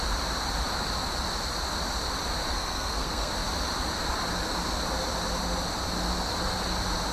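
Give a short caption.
Steady outdoor background noise.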